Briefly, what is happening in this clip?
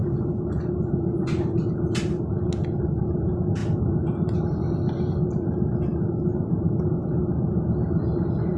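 Cabin noise inside a moving ÖBB Railjet passenger train: a steady low rumble of the running gear on the track with a constant hum, and scattered light clicks.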